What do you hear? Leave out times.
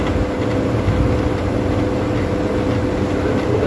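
A steady background hum.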